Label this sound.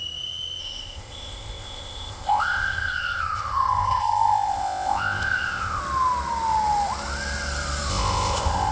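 siren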